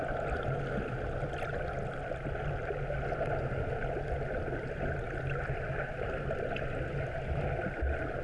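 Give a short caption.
Muffled underwater noise heard through a waterproof camera housing: a steady wash of moving water with scattered low knocks.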